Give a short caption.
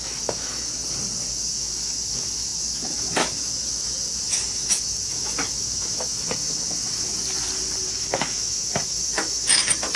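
A steady, high-pitched insect chorus, with scattered sharp metallic clicks and taps from hand tools working at the motorcycle's spark plug.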